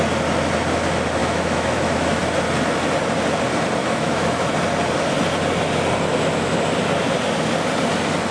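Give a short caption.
Steady in-flight cockpit noise of a Pipistrel Sinus motor glider: a constant rush of air with a low, even hum underneath.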